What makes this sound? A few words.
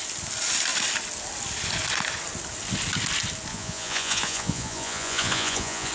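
skis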